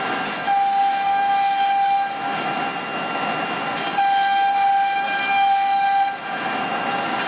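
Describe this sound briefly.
CNC router spindle whining with a steady high pitch while its bit carves a wooden board.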